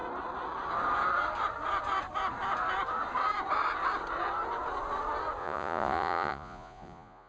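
A flock of hens clucking and calling over one another, many overlapping voices at once. The sound drops away sharply near the end and fades out.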